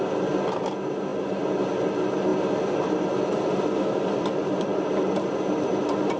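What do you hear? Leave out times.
Fried noodles and vegetables stir-fried in a nonstick wok: a steady frying noise with a wooden spatula scraping and knocking against the pan, over a constant mechanical hum.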